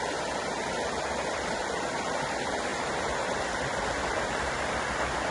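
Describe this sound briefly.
Shallow river running over rocks and a line of stones: a steady rush of flowing water.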